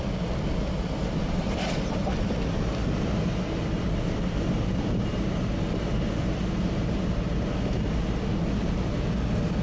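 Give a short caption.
A moving car's engine and tyre noise heard from inside the cabin: a steady low rumble.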